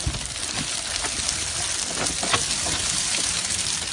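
Seawater streaming and splashing off a fish trap full of snapper as it is hauled out of the sea onto a boat, with a few knocks from the trap and catch, the sharpest just after the start and another about two and a half seconds in.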